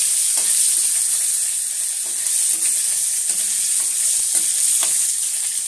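Dry red chillies, bay leaves and panch phoron sizzling in hot mustard oil in a steel kadai, being fried dark for a tempering. A steel ladle stirs them, scraping and clinking against the pan several times.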